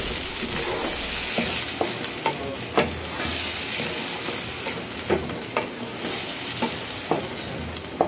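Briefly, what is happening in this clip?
Onion, ginger-garlic and green chilli paste sizzling softly in oil over a medium flame, stirred with a wooden spatula that clicks and scrapes against the pan every so often.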